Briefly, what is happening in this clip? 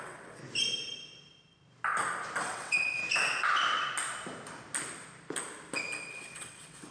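Table tennis rally: the ball clicking off the paddles and bouncing on the table with short ringing pings, in three runs of quick hits with brief pauses between.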